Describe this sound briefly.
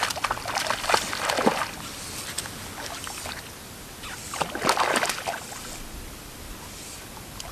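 A hooked fish splashing and thrashing at the water's surface as it is played on a fly rod, in several bursts of splashing with small splashes and ticks in between.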